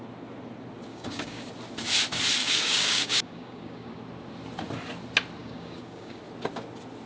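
A loud, rough scraping rub lasting about a second and a half, followed by a few faint light clicks.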